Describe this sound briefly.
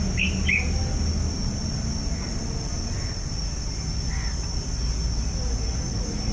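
Steady high-pitched chorus of insects, crickets or cicadas.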